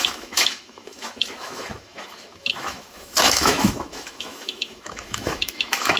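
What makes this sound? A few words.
Geiger counter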